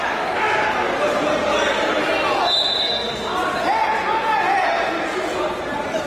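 Raised voices, coaches and spectators shouting to the wrestlers, echoing in a gym, with a brief high-pitched tone about two and a half seconds in.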